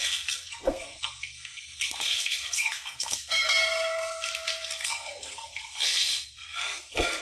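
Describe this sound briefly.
Water splashing at a bathroom sink as a man washes his face with his hands, in irregular splashes.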